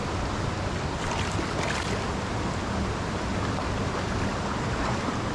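Steady rush of a mountain headwater stream's flowing water.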